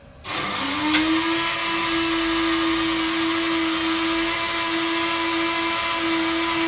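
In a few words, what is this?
turntable motor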